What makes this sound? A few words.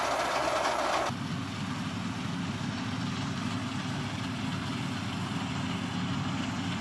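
combine harvester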